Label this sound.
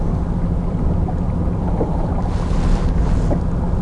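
wind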